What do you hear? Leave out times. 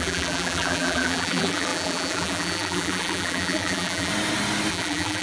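Bagless upright vacuum cleaner running steadily as it is pushed back and forth over an area rug.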